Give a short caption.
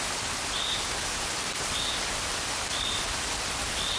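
Gentle rain falling steadily.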